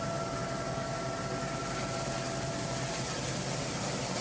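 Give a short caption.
Super Puma helicopter's twin turbine engines and rotor running, heard from inside the cabin: a steady drone with a high, constant whine.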